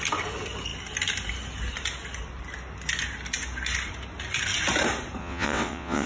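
Hard plastic toy vehicles and playset pieces being handled on a tile floor: a string of irregular clicks and knocks, busiest in the second half.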